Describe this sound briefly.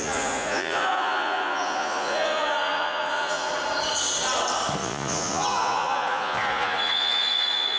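Indoor futsal play: players shouting to each other, with the ball being kicked and bouncing on the wooden court, echoing through a large sports hall.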